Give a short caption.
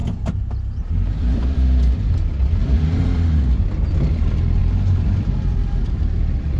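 Off-road 4x4's engine running with its idle raised to keep it from stalling.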